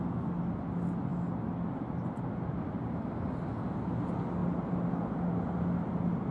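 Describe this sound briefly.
Steady engine noise with a constant low hum that weakens briefly and returns.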